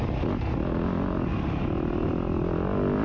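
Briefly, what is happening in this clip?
Yamaha YZ250F four-stroke single-cylinder motocross engine under hard riding.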